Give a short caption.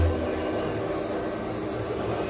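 Steady low droning hum over a faint hiss.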